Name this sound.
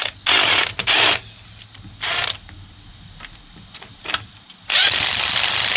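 impact wrench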